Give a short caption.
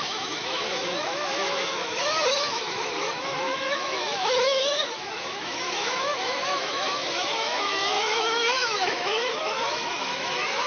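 Several RC truggies racing together, their small engines revving up and down in overlapping, wavering pitches as they accelerate and brake around the track.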